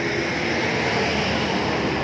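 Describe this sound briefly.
A vehicle passing on a nearby road.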